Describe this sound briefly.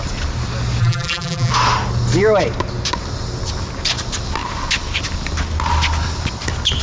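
Pickleball rally: a long series of sharp pops from paddles striking the hard plastic ball and the ball bouncing on the court, coming at uneven intervals.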